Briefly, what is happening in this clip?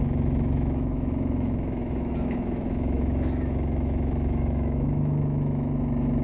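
Bus engine running while the bus is under way, heard from inside the passenger saloon.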